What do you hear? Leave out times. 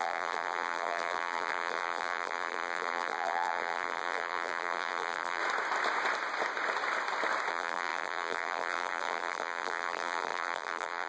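Audience applauding steadily in a large hall, with a few brief voices calling out over the clapping.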